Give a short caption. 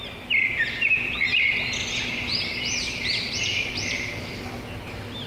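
Birds singing in woodland.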